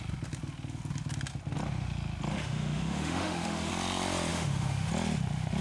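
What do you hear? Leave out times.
Off-road dirt bike engines revving hard and dropping back again and again, rising and falling in pitch as the bikes climb rough ground, with some clatter.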